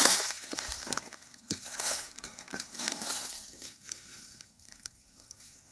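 Footsteps rustling and crackling through dry grass, fallen leaves and beaver-gnawed wood chips, loudest about the first half-second, then scattered small crackles growing sparser and quieter.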